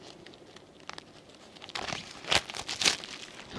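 Wrapping crinkling and tearing as a calendar is unwrapped by hand, faint at first and louder from about halfway through.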